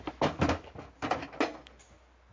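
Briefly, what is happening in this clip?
Knocks, clicks and clunks from a green metal camp stove being handled: it is set on a table and its latches and lid are opened. The sounds come in several short clusters of sharp taps.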